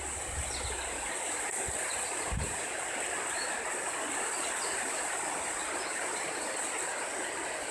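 Rain falling steadily, an even hiss of drops: the first rain of an approaching thunderstorm. A faint tap or two sounds about one and a half to two and a half seconds in.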